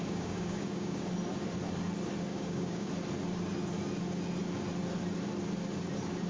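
Automatic corrugated board plant running steadily in auto mode at about 80 metres a minute: continuous machine noise with a constant low hum.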